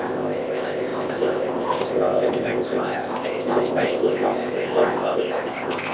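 Several people's voices talking over one another in a crowded room, a steady chatter with no single voice standing out.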